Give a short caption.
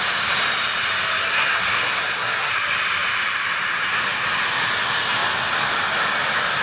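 Boeing 737-800's CFM56-7B turbofan engines running as the airliner rolls along the runway.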